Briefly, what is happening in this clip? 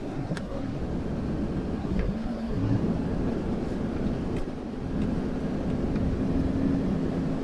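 Fire-fighting vehicle's engine running steadily with a loud cab rumble while driving, heard from inside the cab, with occasional faint ticks.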